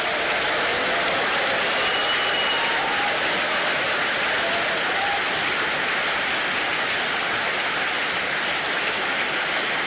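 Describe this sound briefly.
Large audience in a hall applauding loudly and steadily.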